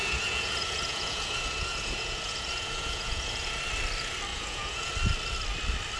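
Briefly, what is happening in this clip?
Traxxas TRX-4 scale crawler running on Traxx Deep Terrain track units: the electric motor and drivetrain whine.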